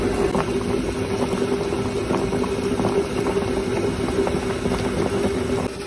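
Pot of bone-in chicken thighs at a rolling boil: water bubbling and crackling, with a steady low hum underneath. The bubbling turns abruptly quieter about five and a half seconds in.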